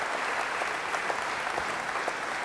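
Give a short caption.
Audience applauding steadily.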